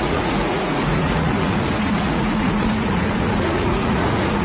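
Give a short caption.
A student drum band of a bass drum and rope-tensioned side drums beating loudly and without pause. The drumming is so close and loud that it comes through as a dense, overloaded wash.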